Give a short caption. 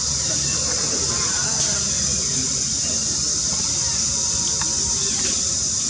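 Steady, high-pitched insect chorus droning without a break, with a few faint squeals from young long-tailed macaques.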